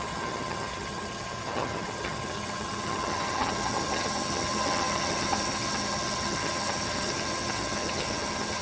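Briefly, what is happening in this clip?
Nespresso Vertuo Plus capsule machine brewing a cup.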